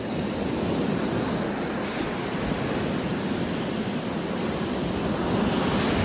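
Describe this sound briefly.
Sea surf breaking over rocks and washing up a sandy beach, a steady rush of foaming water.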